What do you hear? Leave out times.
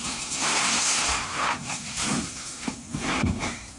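Suds-soaked sponges squeezed by gloved hands in a tub of thick Fabuloso foam.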